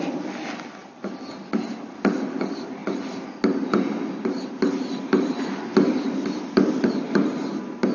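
Stylus writing on the glass of an interactive flat-panel display: quiet, irregular taps and short scraping strokes, one or two a second, as letters are written.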